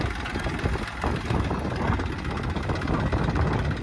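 Small farm tractor's diesel engine running steadily under light load.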